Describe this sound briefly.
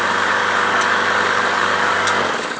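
Briggs & Stratton Quantum single-cylinder engine on a Craftsman push mower pull-started from cold. It catches on the first pull and runs at a steady speed.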